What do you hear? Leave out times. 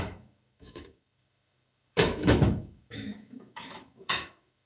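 Kitchen clatter of dishes and utensils being handled while food is served out.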